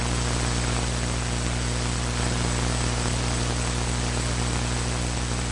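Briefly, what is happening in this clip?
Steady electrical hiss and mains hum from a faulty audio recording.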